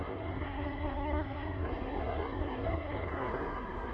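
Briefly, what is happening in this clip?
Boeing 747 freighter jet engines running loud and steady.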